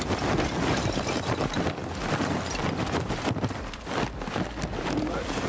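Lump charcoal poured from its bag into the ceramic firebox of a Big Green Egg kamado grill, the lumps clattering and knocking against each other and the firebox in a dense, continuous rattle.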